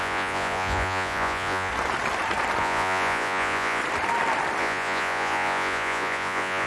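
A large audience applauding with steady, dense clapping.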